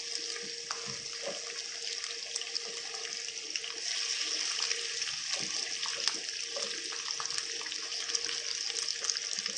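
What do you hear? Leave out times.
Sliced potatoes and onions sizzling and crackling in hot oil in a non-stick wok, starting as they go into the pan.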